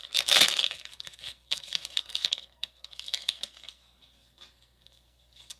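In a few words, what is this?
card pack wrapper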